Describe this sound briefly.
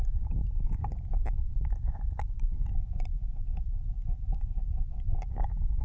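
Ear-licking ASMR on a binaural microphone: wet licking and mouth sounds right at the ear, many short sticky clicks over a continuous low rumble.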